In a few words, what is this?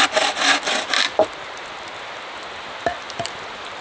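hand saw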